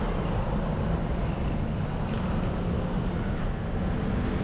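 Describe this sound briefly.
Motor traffic running past on the road beside a downhill mountain bike, over steady wind noise on the action camera's microphone.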